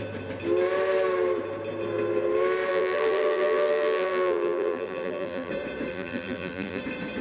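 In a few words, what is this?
train whistle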